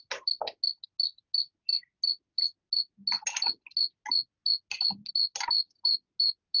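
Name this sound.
chirping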